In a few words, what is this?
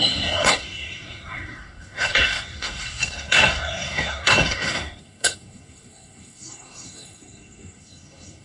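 birds, kitchen utensils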